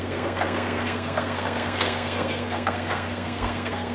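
Room tone of a meeting room: a steady electrical hum under faint, irregular small clicks and rustles from people moving about and shifting papers.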